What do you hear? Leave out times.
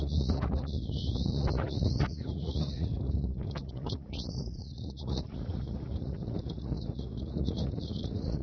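Wind buffeting a phone's microphone: a loud, uneven rumble, with a few light handling knocks from the phone.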